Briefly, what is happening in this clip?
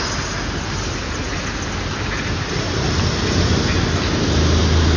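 Town ambience dominated by the low hum of a motor vehicle engine nearby.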